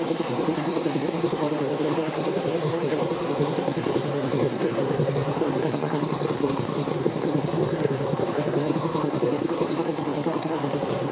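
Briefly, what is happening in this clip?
Old cast-iron air compressor pump, belt-driven by an electric motor, running steadily with a fast, even beat as it pumps air into the tank on its first test run.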